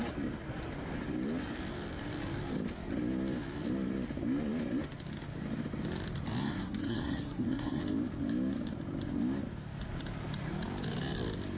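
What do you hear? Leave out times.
Dirt bike engine under way on a rough trail, its revs rising and falling constantly as the throttle is worked, with scattered knocks and clatter from the bike over the rough ground.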